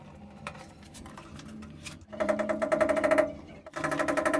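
Plastic threaded fitting of a flexible toilet-cistern connection hose squeaking in a rapid, buzzing chatter as it is screwed on by hand. It comes in two bursts: one about a second long a couple of seconds in, and a shorter one near the end.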